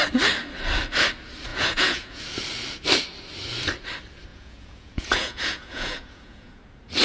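A man sobbing and sniffling into a close microphone: a string of short sniffs and catching breaths, with a quieter stretch before a louder gasp near the end.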